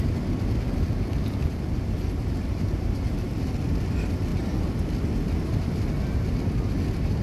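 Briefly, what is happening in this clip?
Airliner cabin noise on approach to landing: a steady low rumble of the jet engines and airflow over the wing, with flaps extended, heard from inside the cabin.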